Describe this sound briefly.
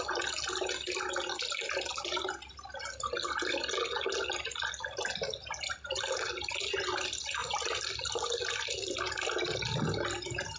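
Garden koi pond waterfall: water pouring from a spout in the brick wall into the pond, splashing steadily.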